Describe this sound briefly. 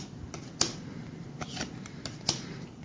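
Pokémon trading cards handled one at a time in the hand, each slid off the stack and flicked to the back: an irregular string of faint, sharp card snaps and rustles, a few of them louder.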